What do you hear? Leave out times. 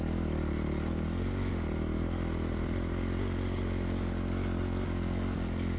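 Single-cylinder Honda CRF dirt bike engine running at low speed.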